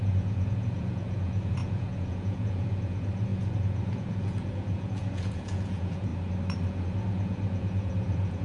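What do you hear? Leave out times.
Scattered light clicks and clinks as sliced nuts are sprinkled by hand over barfi in a foil tray, over a steady low hum.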